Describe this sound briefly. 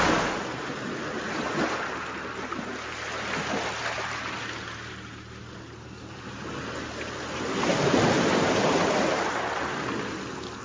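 Ocean waves washing in.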